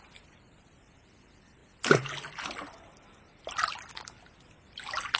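Lake water splashing and sloshing in three short bursts at the bank's edge, the first the loudest with a dull thud.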